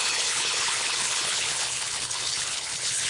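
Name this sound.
frying batter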